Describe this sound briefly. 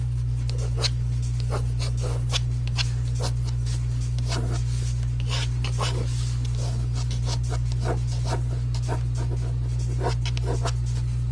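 Mechanical pencil sketching on paper: many short, quick scratching strokes, irregular in rhythm, over a steady low electrical hum.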